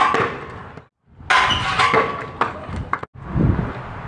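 Stunt scooter hitting hard surfaces during tricks: a sharp metallic clack that trails off over about a second, then another sharp hit and a few clicks, then a low rolling rumble with one more knock near the end.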